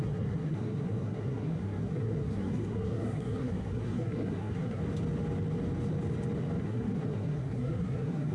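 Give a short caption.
Cabin noise of an Embraer 190 in flight: the steady drone of its GE CF34-10E turbofan engines and the rush of air over the fuselage. A low rumble carries two steady whining tones.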